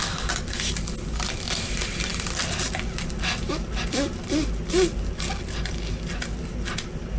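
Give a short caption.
Plastic wrap crinkling and tearing as it is pulled, stretched and pressed over a face, in irregular crackles that come and go.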